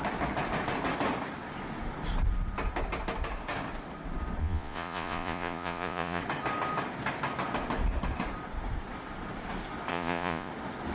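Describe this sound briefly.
Heavy quarry machinery at work: a Volvo L350F wheel loader's diesel engine and the dense, rapid clatter of rock passing through a mobile crushing and screening plant.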